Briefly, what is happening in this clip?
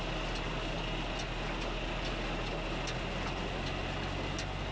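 Small square baler working hay behind a tractor, its plunger and feed mechanism clattering and knocking over the engine.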